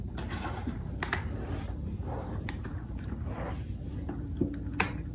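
Light clicks and soft papery rustles of fingers picking at and opening the little cardboard pieces of a pop-up Christmas-tree calendar, with a sharper click about four and a half seconds in.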